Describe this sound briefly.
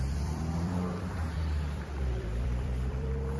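Car traffic driving past close by.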